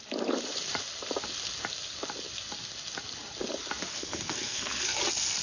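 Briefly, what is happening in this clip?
Food sizzling in a hot pan while it is stirred, with frequent scraping and clicking strokes.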